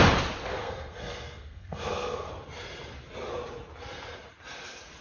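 An athlete breathing hard after a set of pull-ups, with a loud gasping breath about once a second. A loud sharp hit opens it as he comes off the bar.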